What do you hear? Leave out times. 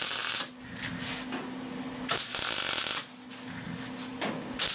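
MIG welder laying short stitch welds on a sheet-steel fender seam.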